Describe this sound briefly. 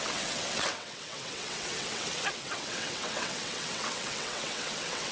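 Steady rush of a mountain stream cascading over granite boulders in small waterfalls.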